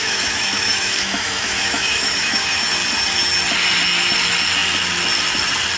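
Angle grinder running, its disc grinding against the glazed ceramic of a mug: a steady high whine over a grinding hiss.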